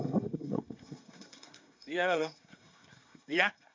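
Dogs growling in a brief scuffle during about the first second, followed by two short, wavering vocal calls.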